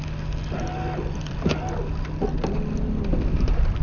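Wind buffeting the microphone in a small fishing boat, a dense low rumble over a steady low hum. A few short, faint wavering tones come and go near the middle and again near the end.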